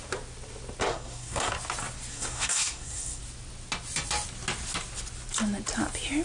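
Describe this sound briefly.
A metal colored-pencil tin being handled and opened, with a run of small clicks and taps from the lid and the pencils shifting inside.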